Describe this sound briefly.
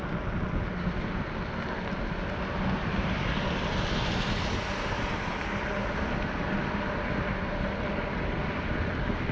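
Steady rush of wind and running noise from riding along a paved trail, with a constant low hum underneath.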